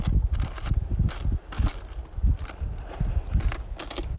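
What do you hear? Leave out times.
Handling noise on a handheld phone's microphone.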